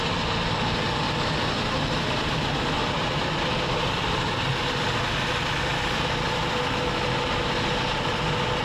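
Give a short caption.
Bus engine idling steadily, with a low hum and a faint steady tone, and faint voices in the background.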